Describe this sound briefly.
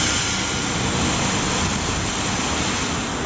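Pressure washer running, with high-pressure water spraying in a steady hiss.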